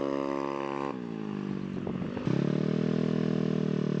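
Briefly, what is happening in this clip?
Honda Vario 110 scooter engine, bored up to 130cc and fitted with a racing exhaust, revving and accelerating in several pulls, its pitch climbing and dropping back each time.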